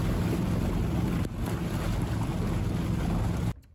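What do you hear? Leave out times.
Water rushing and splashing along the hull of a moving motorboat, with the boat's engine running underneath and wind on the microphone.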